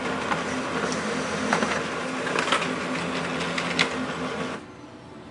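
Brother DCP-L2640DW monochrome laser printer printing a page: a steady mechanical whir with a low hum and scattered clicks, which stops about four and a half seconds in as the page is delivered to the output tray.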